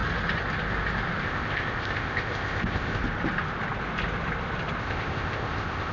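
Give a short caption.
Steady rain falling, a continuous even hiss.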